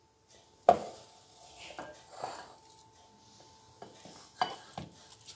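Silicone spatula scraping thick kebab paste out of a plastic food-processor bowl and knocking against the bowls: a sharp knock about a second in, then soft scraping and a few lighter knocks.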